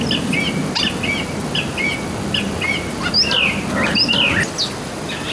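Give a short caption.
Small songbirds chirping and calling in short, scattered notes.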